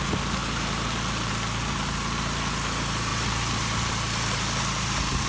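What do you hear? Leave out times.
Vehicle engine running at a steady hum while driving through heavy rain, the rain and wind making a constant hiss over it. Faint voices are heard briefly a few times.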